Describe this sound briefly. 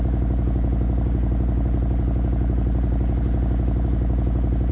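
Harley-Davidson Milwaukee-Eight 114 V-twin with a Stage II torque cam idling steadily through Khrome Werks 4.5-inch mufflers, warming up after a cold start.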